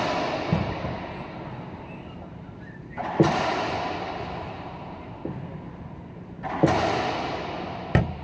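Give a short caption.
Racquetball being hit in an enclosed court.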